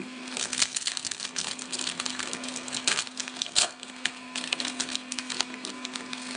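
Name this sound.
foil wrapper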